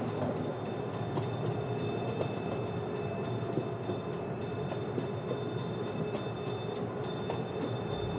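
Miniature passenger train running along its track, with a steady whine and a light clicking of the wheels about four times a second. A deeper low rumble builds near the end.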